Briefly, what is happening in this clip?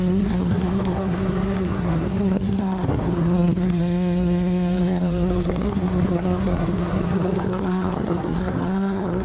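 Electric motors and propellers of a Hobby King F330 quadcopter buzzing steadily, heard from its onboard camera. The pitch dips and rises a few times as it flies.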